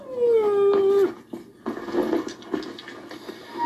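German shepherd dog whining once: a call that falls in pitch and then holds steady for about a second before breaking off. After it there are only faint small sounds.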